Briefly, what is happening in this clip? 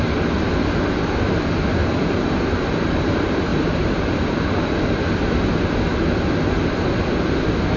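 Montreal Metro MR-73 rubber-tyred train running at steady speed through a tunnel, heard from inside the car: a dense, even rumble of tyres and running gear with a faint steady high whine above it.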